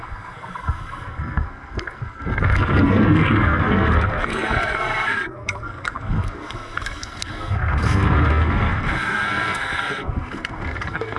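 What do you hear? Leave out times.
Scuba diver breathing underwater through a regulator.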